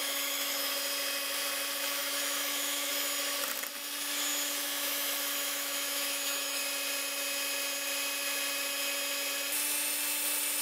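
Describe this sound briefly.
Electric hand mixer running steadily, its beaters whirring through whole eggs in a stainless steel bowl as they whip up into a pale foam; a faint, even motor whine.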